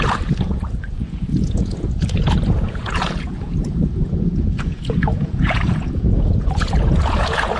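Kayak paddle strokes in calm river water: the blades dip and splash in an uneven rhythm, about once a second, over a steady low rumble.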